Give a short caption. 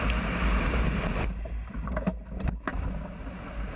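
Wind buffeting a camera mounted on a heavy-drop platform as it descends under parachute.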